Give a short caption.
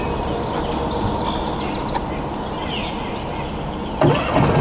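Small birds chirping and calling over a steady low background rumble.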